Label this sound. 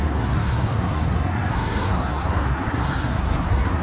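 ambient noise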